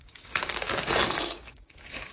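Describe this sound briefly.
Plastic cat-food pouches crinkling as they are handled, in two bouts.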